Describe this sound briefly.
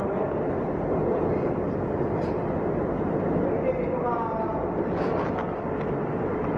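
Loud, steady machinery drone in a ship's pump room.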